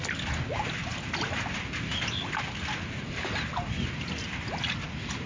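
Birds chirping in short, scattered calls over a steady low rumble, with one sharp click a little under two and a half seconds in.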